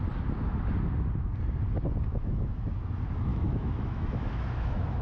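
Strong wind buffeting the camera microphone as a steady low rumble, with road traffic driving past on the bridge.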